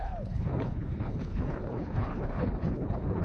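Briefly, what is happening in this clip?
Wind rushing over a bike-mounted camera's microphone, with the rumble and rattle of a downhill mountain bike running fast over a dirt trail.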